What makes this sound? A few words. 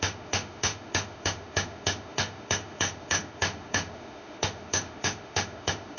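hammer and anvil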